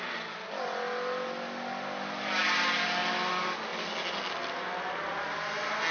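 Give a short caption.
Opel Kadett GSi race car's four-cylinder engine under hard acceleration, its pitch climbing through the gears and dropping back at each upshift.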